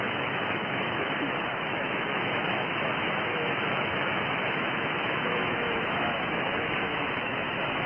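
Steady shortwave hiss and static from an SDR receiving upper sideband, with a weak station's voice faintly audible under the noise in the middle.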